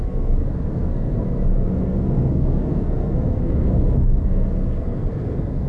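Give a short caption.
Renault Zoe electric car driving along a road: a steady, low rumble of tyre, road and wind noise with small swells, and no engine sound.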